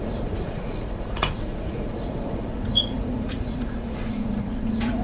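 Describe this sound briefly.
Metal clicks and clinks of a Stihl MS 290 chainsaw's cylinder and piston being handled as the cylinder is worked down over the piston during engine reassembly. A few separate sharp clicks.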